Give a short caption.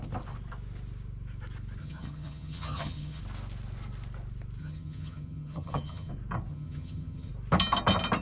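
Power drill running in bursts.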